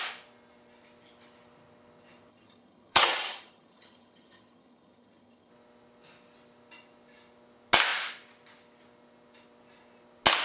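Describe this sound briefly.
Solenoid-valve air cannon on 125 PSI shop air firing quarter-inch steel BBs into an LCD monitor.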